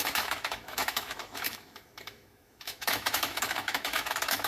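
Typing on a computer keyboard: quick runs of key clicks, a pause of about a second a little before the middle, then more typing.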